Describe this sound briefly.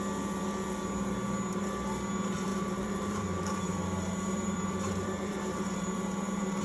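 Ankarsrum Original Assistant stand mixer running with a steady hum, its rotating steel bowl kneading pizza dough against the roller and scraper.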